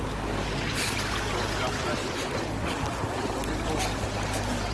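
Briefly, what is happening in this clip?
A motorboat engine running at a steady low drone, with the washy noise of water and open air around it.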